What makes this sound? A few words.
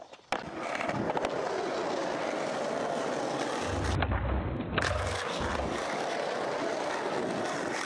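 skateboard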